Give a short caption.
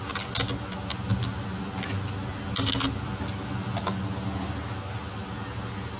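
Computer mouse clicks and a short run of keyboard keystrokes: sharp single clicks scattered through.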